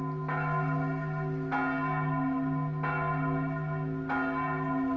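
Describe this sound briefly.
Church bells of the Duomo di San Giorgio tolling a death knell (campane a morto).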